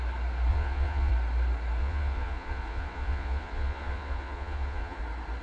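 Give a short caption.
MAX light rail train running along the track, a steady low rumble with a fainter hiss above it.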